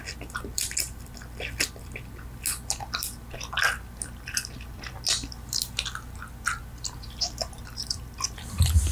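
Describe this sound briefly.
Close-miked bubble gum chewing.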